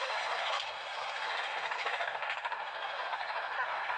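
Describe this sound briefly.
Container wagons of an intermodal freight train rolling past on the rails: a steady rushing wheel-and-rail noise.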